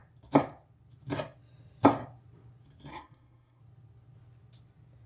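Kitchen knife chopping peeled garlic cloves on a wooden cutting board: five separate strokes, spaced about a second apart.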